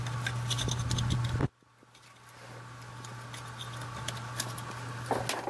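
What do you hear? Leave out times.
Small clicks and scratching of hands working the plastic wiring-harness connectors onto the 2002 Toyota 4Runner's transfer case 4WD switch, over a steady low hum.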